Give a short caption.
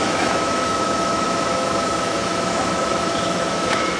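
BTF II spiral duct forming machine running steadily as it rolls sheet-metal strip into spiral duct, a constant whine over an even mechanical noise.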